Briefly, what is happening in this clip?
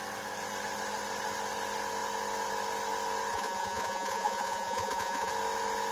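Electric motors running: a drive motor spinning a washing-machine universal motor that is wired as a generator, giving a steady mechanical whine with several held tones.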